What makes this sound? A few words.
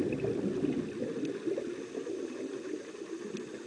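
scuba bubbles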